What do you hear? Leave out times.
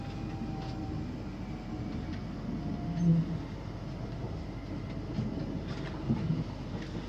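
Inside a Class 444 electric multiple unit running on the rails: a steady low rumble of wheels on track.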